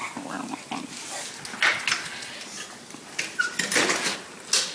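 A bulldog whimpering faintly, with a few sharp clicks and knocks about one and a half, three and a half and four and a half seconds in, the first the loudest.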